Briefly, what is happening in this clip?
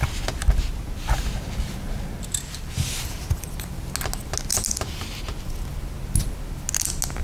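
LEGO plastic bricks and plates clicking and snapping as they are handled, pulled apart and pressed together: a scattered run of small sharp clicks with a few louder snaps.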